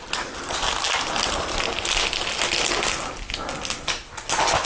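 Plastic packaging crinkling and rustling as it is handled, with small irregular clicks and crackles.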